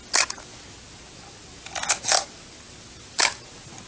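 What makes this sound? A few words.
camera shutter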